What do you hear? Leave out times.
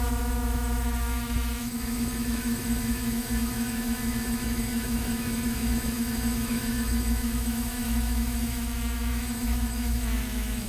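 DJI Flamewheel multirotor's electric motors and propellers buzzing, picked up by the camera on the airframe.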